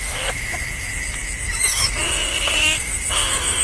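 A short, high animal squeal about one and a half seconds in, over steady high-pitched tones in the background.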